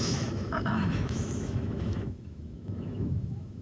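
A car's engine and tyres rumbling at low speed over a rutted, muddy dirt track, heard from inside the car; the track is rough enough that the driver wants a 4x4. A hiss over the rumble for the first couple of seconds, then quieter.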